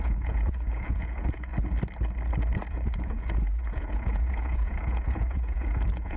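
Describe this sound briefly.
Heavy wind buffeting on the microphone of a camera on a moving mountain bike, with the bike rumbling and rattling over a rough dirt forest trail.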